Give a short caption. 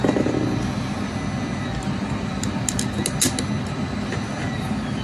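Light metallic clicks and a short rattle of small screws and a hex driver being handled while screwing a stepper motor to a 3D-printed part.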